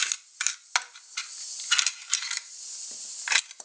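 Steel parts of an SKB Ithaca 900 shotgun being handled and knocked together, giving a string of irregular sharp metallic clicks and clinks.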